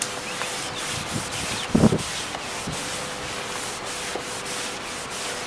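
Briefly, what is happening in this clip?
A cloth towel is rubbed back and forth over a plastic car headlight lens, buffing it during a toothpaste restoration. The scrubbing is faint, broken by a couple of brief knocks.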